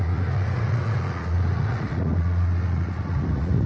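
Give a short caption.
Lada Niva's engine revving up and down again and again, under load as the 4x4 tries to drive itself out of a ditch it is stuck in. Wind on the microphone.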